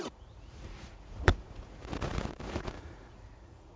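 A 54-degree wedge strikes a golf ball on a short chipped approach, one sharp click about one and a half seconds in. A brief faint rushing hiss follows.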